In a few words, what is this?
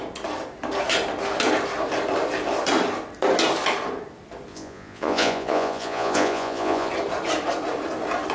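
ladle and pot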